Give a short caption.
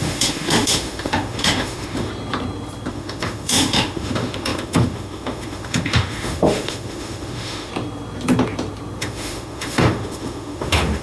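Irregular clicks, taps and light knocks as hands and a small tool work the rubber door seal of a Samsung front-loading washer onto the lip of its front panel.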